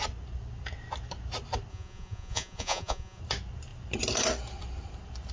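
Hands working over the bare aluminium top case of an opened MacBook Pro, clearing old battery adhesive: scattered light clicks and taps, with one louder short scraping rub about four seconds in.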